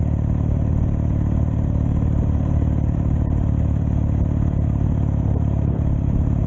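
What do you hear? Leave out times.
1920 flat-tank Douglas motorcycle's flat-twin engine running steadily, with an even, unbroken note.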